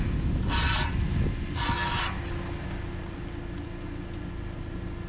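Tractor engine running with a steady low rumble. Over it come three short, high squeals about a second apart in the first half, then a steady hum.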